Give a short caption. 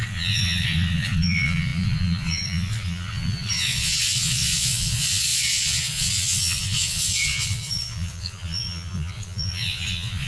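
Forest ambience.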